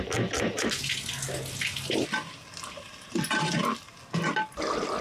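Quick knife chops on a wooden chopping board, about six or seven strokes a second, for the first second. Then come several short, watery, splashing kitchen sounds.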